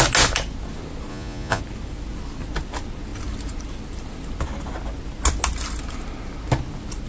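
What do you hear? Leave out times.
Scattered plastic clicks and snaps as a Lenovo G50-30 laptop keyboard is pried loose from its retaining clips with a plastic pry tool and lifted out.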